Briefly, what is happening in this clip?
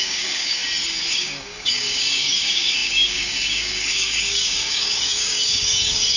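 Chaff cutter machine running, its cutter head spinning with a steady loud hiss over a wavering hum; the hiss briefly drops a few times.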